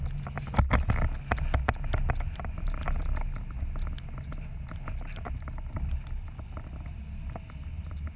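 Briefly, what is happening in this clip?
Touring motorcycle's engine running at town speed.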